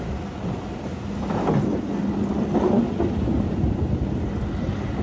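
Continuous rumble of quarry machinery: a mobile stone crushing and screening plant running with a wheel loader working beside it. A steady hum joins about a second in, with a louder rattling stretch around one and a half to two and a half seconds in.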